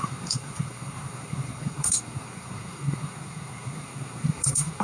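A few faint, sharp computer mouse clicks, spaced out, with two in quick succession near the end.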